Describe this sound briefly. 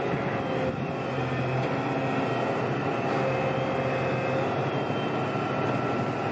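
Heavy scrapyard demolition machine running steadily, its high hydraulic whine rising and falling as it works on a bus body.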